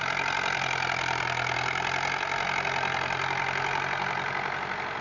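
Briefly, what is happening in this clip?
Farm tractor engine running while the tractor pushes and levels loose soil with its front dozer blade. The engine note rises and falls several times as the load and throttle change.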